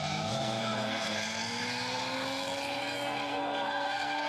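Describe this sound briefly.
Several drift cars sliding through a corner together, their engines revving up and down hard over a continuous squeal of spinning, sliding tyres.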